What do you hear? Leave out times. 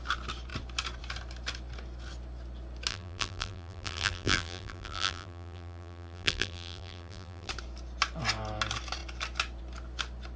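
Irregular light clicks and metal clinks of a slim DVD drive's sheet-metal casing being handled and fitted together by hand, over a steady low electrical hum.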